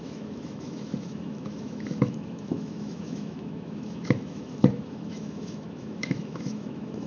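Fresh basil leaves rustling as gloved hands pack them into a plastic blender bowl, with a few sharp taps on the plastic, the loudest about three and a half and four and a half seconds in, over a faint steady hum.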